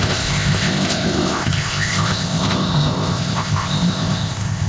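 Small motorbike motor running steadily at low speed, its pitch wavering slightly.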